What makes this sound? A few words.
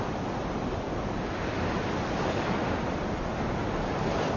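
ocean waves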